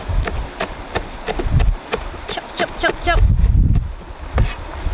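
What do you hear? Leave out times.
Chef's knife chopping chilies on a plastic cutting board.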